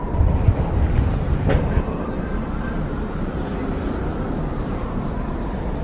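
City street traffic noise, a steady rumble, with a siren wailing slowly up and down over it.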